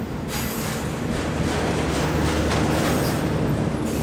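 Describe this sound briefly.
Double-stack intermodal well cars of a BNSF freight train rolling past close by: a steady rumble of steel wheels on rail, with frequent clicks and knocks.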